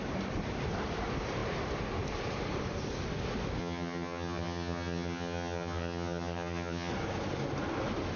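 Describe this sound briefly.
Container wagons of an intermodal freight train rolling past, a steady loud rumble of steel wheels on the rails with occasional faint clicks from the rail joints.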